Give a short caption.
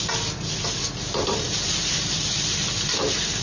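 Rice, egg and diced sausage sizzling in a hot metal wok, stir-fried with a metal spatula that scrapes and knocks against the pan at irregular moments. A steady low hum runs underneath.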